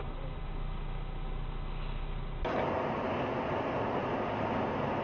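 Steady vehicle road noise picked up by dashcams: a loud, low rumble that switches abruptly, a little past halfway, to a quieter, hissier road noise.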